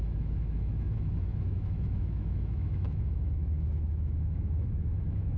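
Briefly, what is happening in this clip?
Steady low rumble of a Boeing 777-300ER heard from inside the passenger cabin, from its GE90 engines and the airflow over the airframe.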